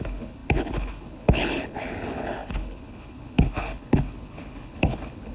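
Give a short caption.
Stylus tapping and sliding on a tablet screen while drawing lines and boxes.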